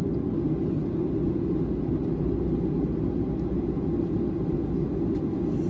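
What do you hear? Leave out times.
Steady cabin noise of a Boeing 737 jet airliner in flight, heard inside the cabin: an even, low rush of engines and airflow.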